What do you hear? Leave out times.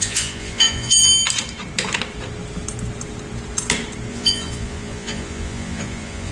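Metal hand tools and parts clinking and tapping against a steel air brake chamber.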